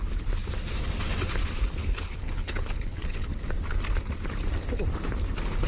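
Mountain bike riding fast down a rough dirt trail: wind buffets the action camera's microphone with a loud, steady rumble, over tyre noise on dirt and leaves and frequent clicks and rattles from the bike.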